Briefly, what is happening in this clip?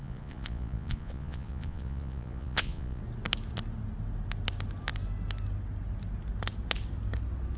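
Wood fire crackling in a fire pit: irregular sharp pops and snaps over a steady low rumble.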